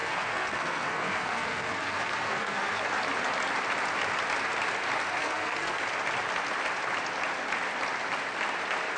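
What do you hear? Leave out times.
Audience applauding steadily.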